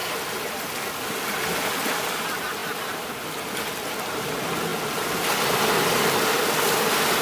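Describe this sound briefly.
Ocean waves washing onto a beach.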